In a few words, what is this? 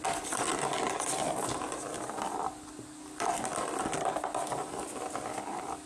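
cat toy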